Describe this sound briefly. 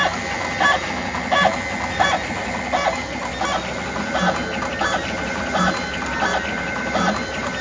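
WPM 320 automatic double-wire cutting and stripping machine running.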